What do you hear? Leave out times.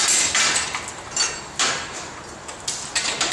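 Metal knocks, clicks and scraping as a long metal channel section is shifted and handled on a steel dolly. Several longer scraping or rushing bursts come and go between the knocks.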